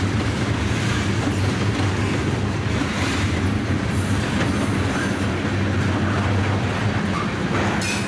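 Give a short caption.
Freight train cars, covered hoppers and tank cars, rolling past with a steady low rumble, scattered wheel clanks and brief high-pitched wheel squeals.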